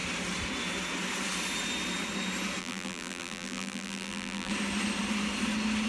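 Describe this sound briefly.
Airbus AS350 Écureuil helicopter's single turboshaft engine starting up.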